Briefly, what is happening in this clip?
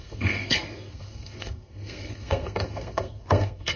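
Metal potato masher pressing boiled potatoes and carrots in a plastic bowl: quiet, irregular mashing strokes and clicks.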